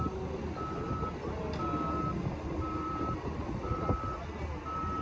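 Backup alarm of a Caterpillar wheel loader beeping steadily at one pitch, about one beep a second, over the machine's low engine rumble as it reverses.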